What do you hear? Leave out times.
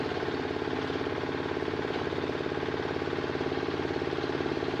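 Organic-waste compost shredder running under load, belt-driven by a small engine with a steady, rapid knocking beat as it chops material.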